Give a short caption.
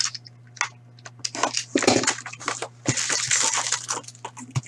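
Opening a sealed Upper Deck hockey card box by hand: irregular crinkling and tearing of its plastic wrap and cardboard, with sharp cracks and clicks. The foil card packs rustle as they are pulled out and stacked.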